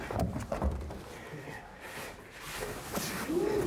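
Knocks and bumps of a large upholstered furniture piece being shoved out through a window frame, several in the first second and more near the end.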